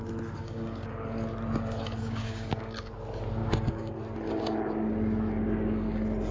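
A steady engine drone holding one even pitch, with scattered light clicks over it.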